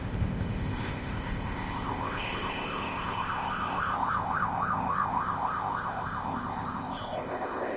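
Emergency vehicle siren rising and falling rapidly, about three swings a second, over a steady background of city traffic noise. It comes in about one and a half seconds in and fades out near the end.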